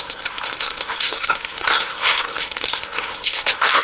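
Plastic laptop battery pack being pried and pulled apart by hand: a quick run of crackling, clicking and rustling as the case splits and the 18650 cells inside knock against it and each other, played back sped up.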